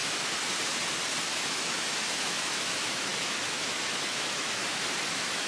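Fukuroda Falls, a wide tiered waterfall, pouring in many streams over a dark rock face: a loud, steady rush of falling water.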